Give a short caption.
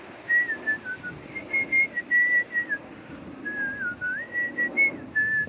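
A person whistling a slow tune in short phrases of held and stepping notes, with rustling and low thumps underneath.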